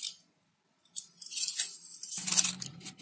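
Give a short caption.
Aluminium foil tape being handled and cut with scissors: two stretches of crinkling, tearing noise.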